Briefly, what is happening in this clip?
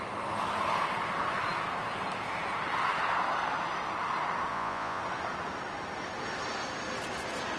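Jet airliner's engines passing.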